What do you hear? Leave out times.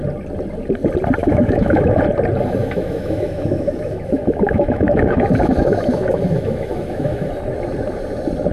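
Scuba regulator exhaust bubbles heard underwater.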